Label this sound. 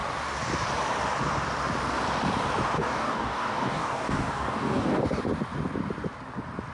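wind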